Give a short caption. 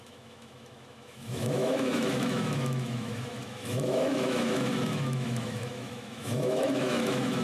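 Dodge Challenger SRT8 392's 6.4-litre Hemi V8 through a Flowmaster exhaust, idling steadily.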